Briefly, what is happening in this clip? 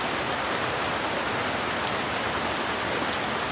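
Heavy rain falling steadily, a dense even patter of countless drops, with a thin steady high-pitched tone running beneath it.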